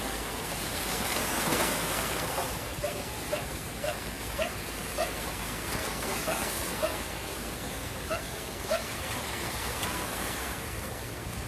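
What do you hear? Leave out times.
Small sea waves washing against the rocks, with wind on the microphone.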